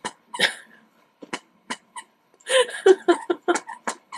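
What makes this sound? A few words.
dog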